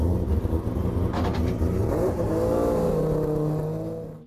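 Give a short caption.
Mazda RX-7 drift car's engine revving loudly, its pitch rising and falling.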